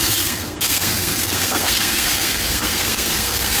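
Ground meat sizzling as it browns in a frying pan on the stove: a steady hiss, with a brief break about half a second in.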